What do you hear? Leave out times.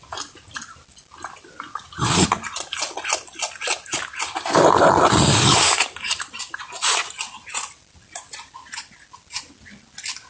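Raccoons chewing and crunching food, a steady run of small crisp clicks.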